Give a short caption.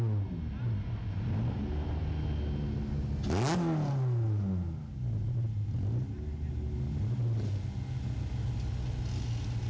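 Racing stock car engines running loud and steady, with about five cars passing close at speed, each pass a falling rush of engine pitch.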